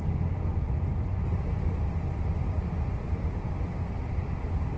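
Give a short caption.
Steady low rumble of a Puyuma (TEMU2000) tilting electric express train running at speed, its wheels on the rails heard from inside the carriage.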